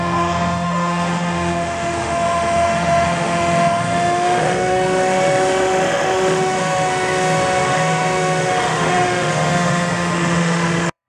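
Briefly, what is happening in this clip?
New Holland FR self-propelled forage harvester running and chopping maize: a loud, steady mechanical drone with a whine.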